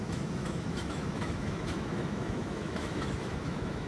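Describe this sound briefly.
R42 New York subway train pulling out and running on an elevated steel track.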